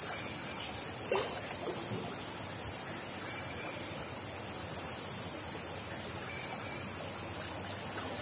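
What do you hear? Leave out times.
Steady high-pitched drone of insects.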